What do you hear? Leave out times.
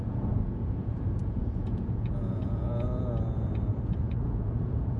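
Steady low rumble of road and engine noise inside a moving SUV's cabin.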